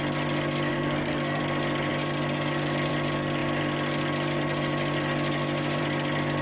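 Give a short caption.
Industrial refrigeration plant running: a steady machine hum with several constant tones over a dense noisy bed.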